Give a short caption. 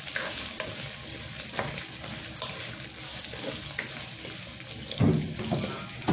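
Sliced onions hitting hot oil in a nonstick wok and sizzling steadily as they fry.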